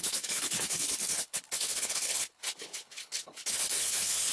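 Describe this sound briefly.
Air compressor motor running with a steady hum and hiss.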